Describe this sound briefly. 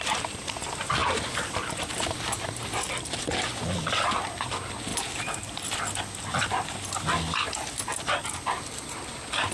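Two dogs play-wrestling: short, irregular bursts of dog sounds and scuffling, some louder than others.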